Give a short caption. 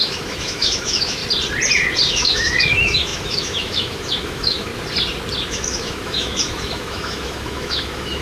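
Garden birds chirping: a dense, continuous run of short high chirps, with several lower warbled phrases now and then, over a steady low background noise.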